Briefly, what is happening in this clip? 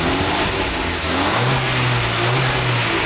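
VW Golf 6 GTI's turbocharged 2.0-litre four-cylinder heard through a custom stainless steel cat-back exhaust, blipped repeatedly while parked.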